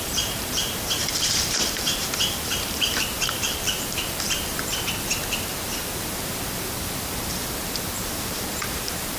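A bird calling in a rapid series of short, sharp notes, several a second, that die away about six seconds in, over a steady hiss. A single loud snap comes a little under two seconds in, and a fainter click near the end.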